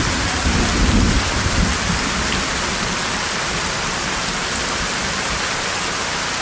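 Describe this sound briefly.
Heavy rain falling steadily.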